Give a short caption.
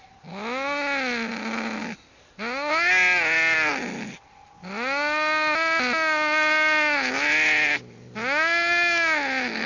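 Two domestic cats fighting, yowling in a caterwaul.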